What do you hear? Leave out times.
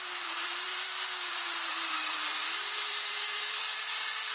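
Electric drill spinning a motorcycle pushrod in its chuck while sandpaper is pressed against it to clean it up.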